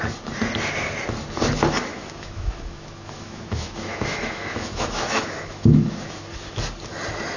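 Serrated knife sawing through a rolled stack of thin yufka pastry sheets against a wooden cutting board: faint, repeated rasping cuts with light taps on the board, and one sharper knock about five and a half seconds in.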